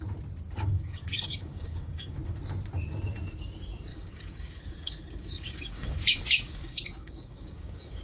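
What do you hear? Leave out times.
Lovebirds chirping.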